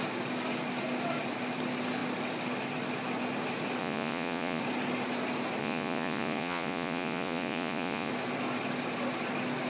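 Steady drone of fire engines' diesel engines running at the scene, a constant low hum over an even wash of noise, with a few faint ticks.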